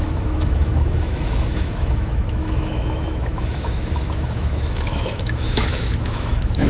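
Water poured from a glass bottle onto a cloth hand towel, trickling and dripping, with a few drips and splashes near the end, over a steady low hum.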